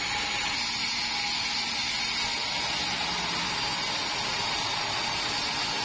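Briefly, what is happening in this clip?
Band sawmill running, its blade sawing through a red meranti log: a steady mechanical whine with several high tones, at an even level throughout.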